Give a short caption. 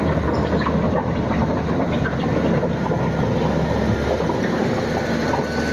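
Diesel engine of a Caterpillar wheel loader running under load as the machine pushes earth, with a noisy mechanical rumble.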